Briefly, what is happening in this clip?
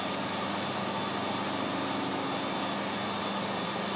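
Steady mechanical hum in the workshop.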